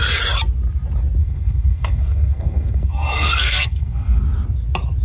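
A knife's steel blade drawn along a metal honing rod: three long scraping strokes about three seconds apart, honing the blade's secondary bevel.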